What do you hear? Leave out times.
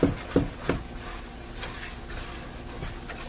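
A spatula stirring homemade liquid laundry soap in a plastic basin: repeated scraping and tapping strokes against the basin.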